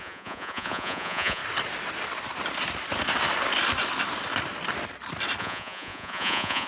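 Fischer S-Bound 98 touring skis shushing and crunching through shallow snow in strides, each swelling and fading, with a few sharp clicks in between.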